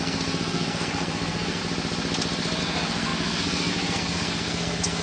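A small engine idling steadily, with an even, rapid pulse and a steady low hum.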